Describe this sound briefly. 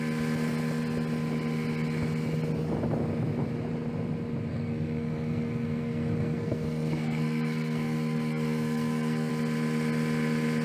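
Tohatsu 9.8 hp outboard motor running at speed, driving an inflatable boat along a river.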